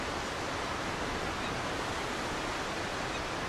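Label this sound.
sea waves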